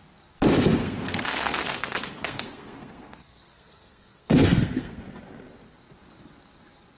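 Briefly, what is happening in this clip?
TNT Fireworks 'Arsenal' consumer firework going off.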